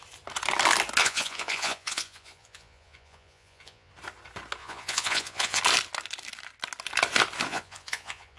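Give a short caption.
A toy gun's cardboard box and plastic wrapping being torn open and crinkled by hand. The crackly rustling comes in uneven bursts.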